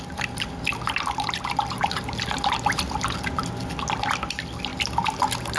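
Salad dressing being stirred in a glass measuring cup with a wooden chopstick: quick, irregular ticks of the wood against the glass over the wet swish of the liquid.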